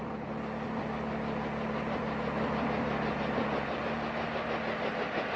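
A Bell H-13 Sioux helicopter's piston engine and two-blade rotor run as it flies in low and hovers. The sound is a steady drone with a fast, even beat and grows slowly louder.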